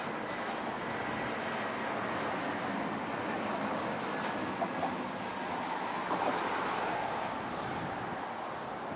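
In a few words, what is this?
jet airliner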